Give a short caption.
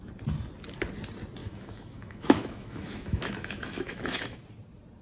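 Scattered light clicks, taps and rustles of items being packed into a leather handbag: a plastic lunch box and small things set in and shifted about.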